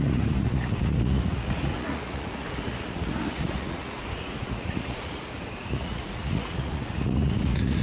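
Wind buffeting the microphone outdoors, a low rumble that is stronger at the start and near the end and eases through the middle.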